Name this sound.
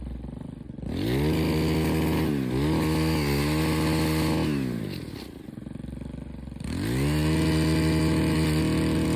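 pole saw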